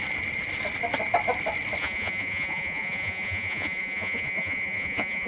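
Crickets trilling in one steady, unbroken high-pitched drone. About a second in come a few short crinkles from a plastic bag being handled with tapioca starch inside.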